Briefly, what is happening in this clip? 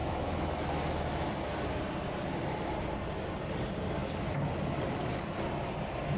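Semi-truck diesel engine and cab rattle heard from inside a Freightliner Cascadia's cab as the loaded tractor-trailer creeps onto a truck scale.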